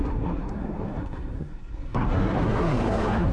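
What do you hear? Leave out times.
Wind buffeting the microphone during an electric mountain bike ride.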